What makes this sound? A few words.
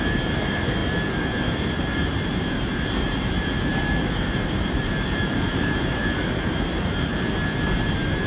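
electric train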